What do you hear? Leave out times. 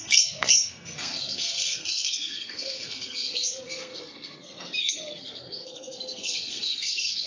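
Many small aviary birds, parakeets among them, chattering and chirping without a break.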